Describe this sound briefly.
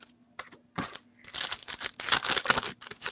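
Foil wrapper of a hockey card pack being torn open and crinkled.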